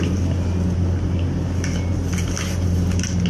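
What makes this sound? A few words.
spring roll wrapper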